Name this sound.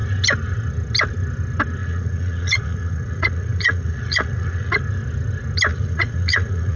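falcon chick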